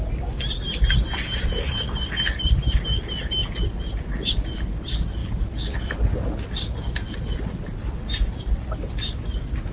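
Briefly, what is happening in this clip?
Insects buzzing in a steady high-pitched drone.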